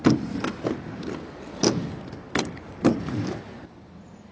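Skateboards on concrete: four sharp clacks of boards striking the ground, each trailing into the rumble of hard wheels rolling.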